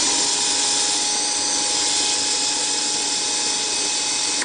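Power drill spinning a threaded Z-axis rod at steady speed while a hand-held brass Z-nut rides along the threads, working silicone lubricant into the nut. The drill stops abruptly near the end.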